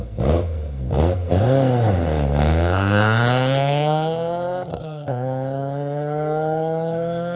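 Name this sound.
rally car engine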